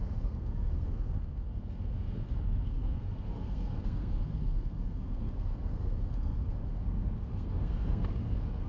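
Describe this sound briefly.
Steady road and engine noise heard inside a moving car's cabin, a constant low rumble as the car drives along a wet, slushy road.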